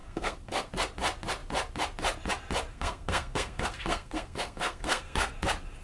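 Palette knife rubbing across wet oil paint on a stretched canvas in quick, even strokes, about four a second, that stop about five and a half seconds in.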